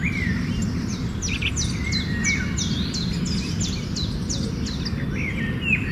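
Birds chirping, with a quick run of short, sharp, downward-sweeping notes through the middle, over a low steady background rumble.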